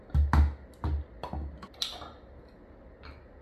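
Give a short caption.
Glass bowls and utensils clink and knock now and then.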